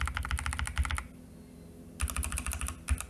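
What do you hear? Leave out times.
Typing on C3 Kiwi tactile switches in a hot-swap GK68XS mechanical keyboard with OEM-profile keycaps. The switches are lubed with Krytox 205g0 on the housings, with the stems lubed on some, and fitted with Deskeys films. A few single clicks come first.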